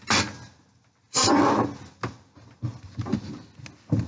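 Handling noise as the camera is picked up and moved along a kitchen counter: a sharp knock about a third of a second in, a longer rustling scrape about one and a half seconds in, then a few light clicks.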